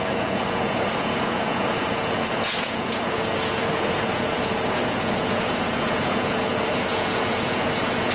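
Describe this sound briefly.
Ride noise inside a 2002 Blue Bird CS transit bus under way: its Cummins ISC diesel engine running steadily, with road noise and occasional clicks and rattles from the cabin.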